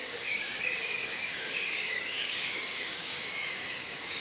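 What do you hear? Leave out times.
Tropical forest ambience: many birds calling over one another in short rising and falling chirps, with brief buzzing insect trills and a steady background hiss.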